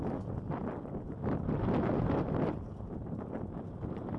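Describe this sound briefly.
Mountain bike riding fast over rocky singletrack: wind rushing over the handlebar camera's microphone, with the bike rattling and knocking irregularly over stones and bumps.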